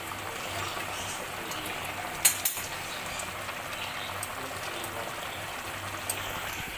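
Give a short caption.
Mutton, tomatoes and onion in water boiling hard in an open aluminium pressure cooker over a gas flame turned up full: steady bubbling.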